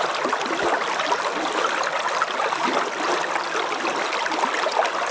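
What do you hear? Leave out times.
River water flowing steadily, a continuous babble and trickle of running water.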